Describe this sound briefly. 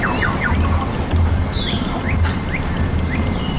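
Small birds chirping.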